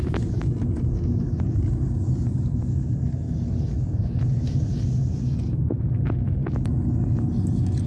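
Car cabin noise while driving: a steady low engine and road rumble, with a few light clicks and knocks near the start and again about five and a half to six and a half seconds in.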